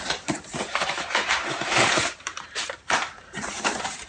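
A cardboard box and its packing being rummaged through by hand: rustling and crinkling, with a sharp knock about three seconds in.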